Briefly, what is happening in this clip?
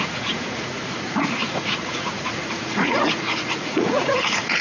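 Pomeranians making short, faint dog sounds here and there.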